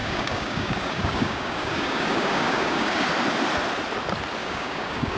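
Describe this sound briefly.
Steady rush of wind over open sea, with gusts buffeting the microphone in an uneven low rumble.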